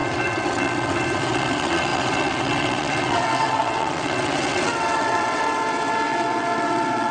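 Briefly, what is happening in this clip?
HO-scale EMD GP38-2 model diesel locomotive's sound playing a multi-tone horn in long blasts.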